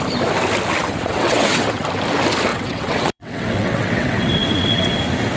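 Floodwater sloshing and washing, swelling and easing in waves, then after an abrupt cut a steadier wash of water noise; a brief high steady tone sounds just past the middle of the second half.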